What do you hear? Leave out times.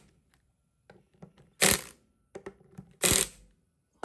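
Sharp metallic clicks and knocks from the reassembled power steering pump of a 2004 Honda Accord and the tools being handled.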